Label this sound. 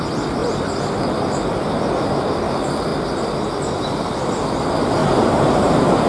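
surf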